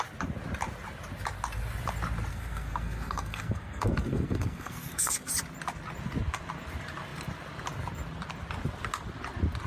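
Horse pulling a carriage, its hooves clip-clopping in a steady rhythm of a few beats a second on a paved road, over a low rumble of the rolling carriage.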